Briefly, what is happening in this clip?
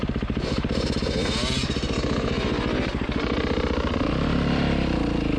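Dirt bike engine idling steadily.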